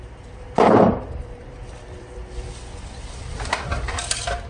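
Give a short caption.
Knocks and clicks of a metal X-ray tube housing and its plate being handled and worked loose.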